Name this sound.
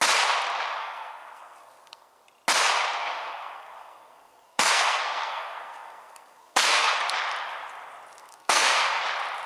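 gunshot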